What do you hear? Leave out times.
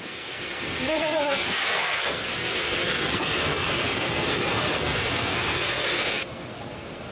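A vacuum cleaner with a grooming brush attachment running over a husky's coat, its rushing noise dipping and returning as it is pressed and lifted.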